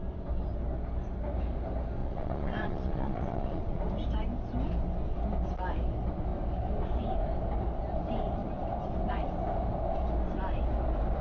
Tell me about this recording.
Metro ride from Hauptbahnhof to Schottenring. recorded with Soundman OKM + Sony D100, sound posted by Katarzyna Trzeciak